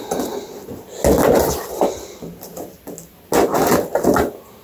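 Cardboard shipping box being opened by hand: its flaps pried and pulled apart, giving a few short, sharp cardboard scrapes and crackles, the loudest about a second in and again about three and a half seconds in.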